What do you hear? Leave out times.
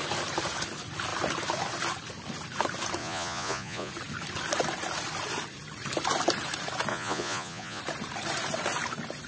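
A dry, sandy block crumbling in the hands into a basin of water: gritty crunching with sand pouring and trickling into the water, and splashing.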